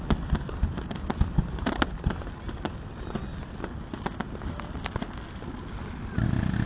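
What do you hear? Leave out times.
Aerial fireworks bursting.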